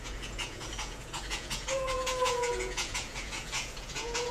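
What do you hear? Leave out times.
Shiba Inu puppy whining.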